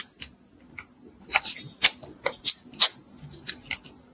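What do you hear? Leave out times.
Modelling clay being pressed and squished by hand and under a plastic mould: a string of short, sticky crackles and squelches.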